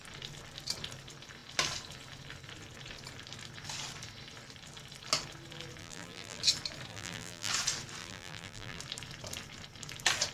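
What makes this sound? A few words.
chicken pieces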